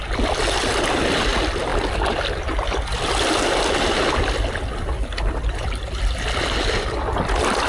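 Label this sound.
sea waves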